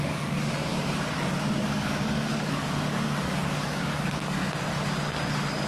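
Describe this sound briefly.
Steady background hum and hiss, like machinery.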